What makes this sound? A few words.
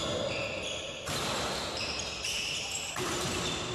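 badminton racket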